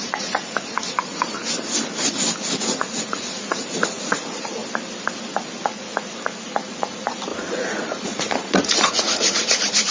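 Close-up rubbing and a steady run of light clicks, about three a second, from a pink plastic object handled against the microphone, with a louder knock near the end.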